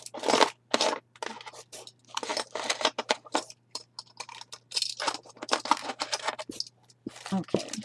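Paper packaging rustling and crinkling in irregular bursts as hands rummage through a kit box to fish out loose binder clips, over a steady low hum.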